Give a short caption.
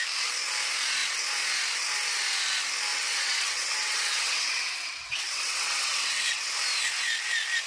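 Angle grinder with an abrasive disc grinding the steel blade of a machete, a steady high-pitched whine and hiss.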